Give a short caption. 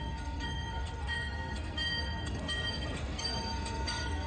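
Diesel locomotive pulling tank cars slowly past at close range: a low engine rumble with its bell ringing at a steady beat.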